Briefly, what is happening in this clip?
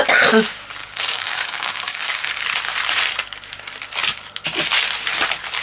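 Small plastic bags of diamond-painting drills crinkling and rustling as they are handled and spread out.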